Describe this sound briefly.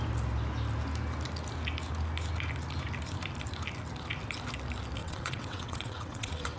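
Border Collie gnawing and chewing a raw meaty bone: irregular small clicks and crunches of teeth on bone and meat, faint and continuing throughout.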